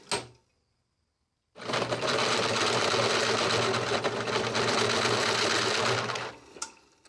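Drill press driving a large twist drill through stainless steel square tube, enlarging a pilot hole. It cuts with a steady, rapid chatter over a running motor hum, starting about two seconds in and winding down shortly before the end.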